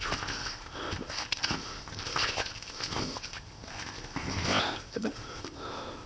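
A hooked brown trout splashing irregularly at the surface of a shallow stream as it is played in close, with water sloshing.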